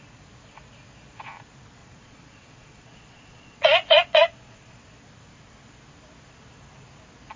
青蛙ㄚ婆ㄟ家, 桃米里, Taiwan - Small ecological pool
Frogs chirping, Small ecological pool
Zoom H2n MS+XY